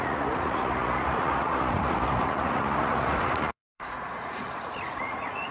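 Steady outdoor rushing noise with no distinct source, cut off abruptly about three and a half seconds in by a brief silence. It then resumes slightly quieter, with a few faint high chirps.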